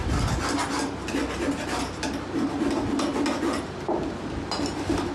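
A thin tool scraping and tapping inside a small plastic cup: an uneven string of short scrapes and light clicks.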